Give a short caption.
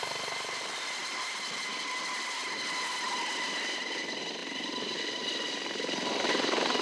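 Dauphin helicopter lifting off: fast rotor-blade chop under a steady turbine whine.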